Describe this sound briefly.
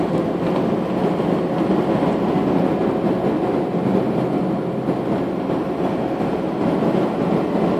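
Steady rumble of a car driving along a road, engine and tyre noise heard from inside the car, with a faint steady hum that drifts slightly in pitch.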